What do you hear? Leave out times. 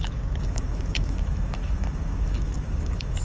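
Knife cutting and prying through the bony collar of a tautog, with scattered crunches and clicks as the blade works through bone and cartilage, over a low steady rumble.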